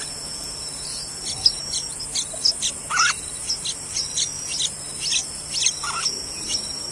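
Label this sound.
nestling bird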